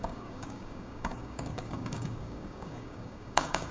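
Typing on a computer keyboard: scattered key clicks, with two louder key presses in quick succession near the end.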